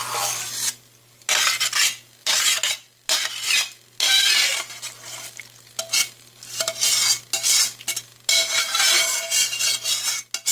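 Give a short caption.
Creamy penne and meatballs being scraped out of a metal pan into a glass bowl.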